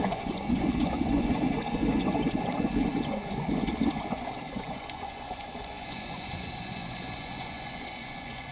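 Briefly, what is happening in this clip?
Scuba diver breathing through a regulator underwater. Long gurgling rushes of exhaled bubbles alternate with quieter inhalations that carry a faint high hiss, in a slow cycle of several breaths.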